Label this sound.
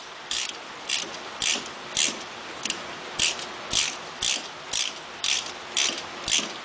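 ratchet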